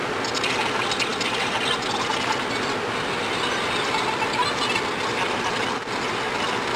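Sped-up scratching and rustling of a pencil ruling lines along a wooden ruler on paper: a dense, steady run of tiny clicks and scrapes.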